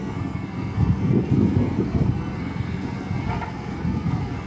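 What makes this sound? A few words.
car engine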